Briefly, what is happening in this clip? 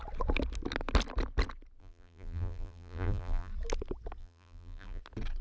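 Water churning and sloshing over an underwater camera in loud, irregular surges.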